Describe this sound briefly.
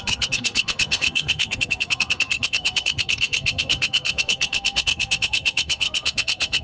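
Walang kecek bush cricket (katydid) calling: a fast, even train of rasping pulses at a high, ringing pitch, unbroken throughout.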